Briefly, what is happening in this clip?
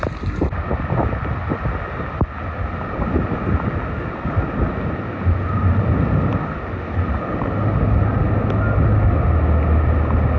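Strong storm wind buffeting the microphone over the wash of heavy surf breaking on the beach.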